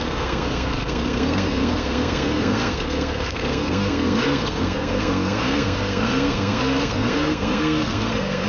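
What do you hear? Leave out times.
Enduro motorcycle engine running hard under load, its pitch rising and falling continuously as the throttle opens and closes.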